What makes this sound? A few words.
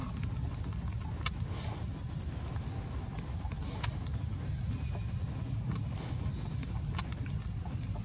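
bird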